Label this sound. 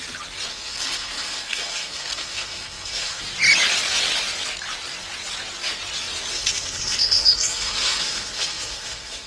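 water splashing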